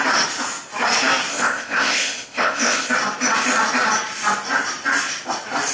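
A flock of domestic ducks quacking, many harsh calls overlapping in quick succession.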